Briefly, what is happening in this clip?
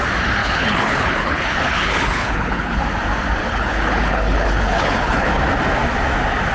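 Yellow CAF Urbos low-floor tram running along the track at the stop.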